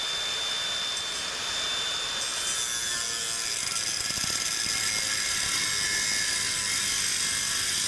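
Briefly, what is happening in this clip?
Makita cordless angle grinder running and cutting through the steel wires of a coated wire closet shelf, a steady high whine over a harsh grinding noise.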